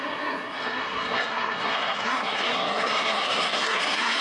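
Small gas-turbine engine of a radio-controlled F-100 Super Sabre model jet in flight: a steady whine with a rushing noise, growing louder as the jet comes closer.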